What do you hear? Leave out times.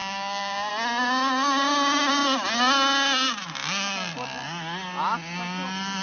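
A two-stroke chainsaw engine in an RC powerboat runs at high speed.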